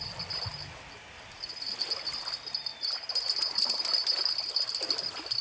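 A hooked carp splashing and thrashing in shallow water at the bank as it is played in on a rod, with irregular sloshing and splashes.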